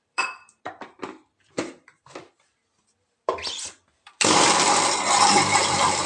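A few clinks and knocks as the steel jar is set on the mixer grinder's base and its lid fitted. About four and a half seconds in, the electric mixer grinder switches on and runs loudly and steadily, grinding peanuts and herbs with water into a chutney.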